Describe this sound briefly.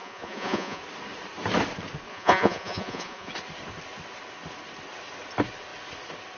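Bumps, knocks and rustling as a dog and its owner climb into a Volkswagen Westfalia camper van and move about on the bed.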